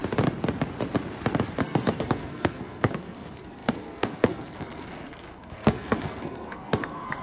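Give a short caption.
Fireworks finale barrage.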